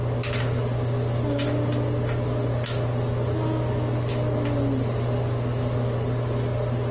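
Steady low hum of room noise, with a few light clicks of wooden alphabet puzzle pieces tapped against the puzzle board, the sharpest about two and a half seconds in.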